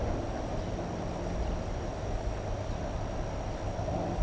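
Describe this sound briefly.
Low steady outdoor rumble.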